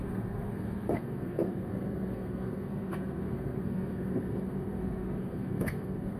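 A spoon or spatula stirring ground turkey and vegetables in a cooking pot, knocking against the pot a few times, over a steady hum.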